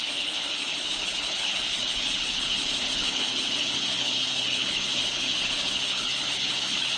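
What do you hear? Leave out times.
A gray squirrel gnawing a pine cone: faint scratchy chewing and rasping now and then, under a steady high-pitched drone and a low hum.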